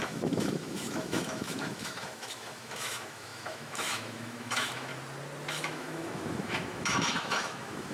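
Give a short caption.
Irregular metallic clanks and knocks from the steel hitch-mounted cargo carrier being handled.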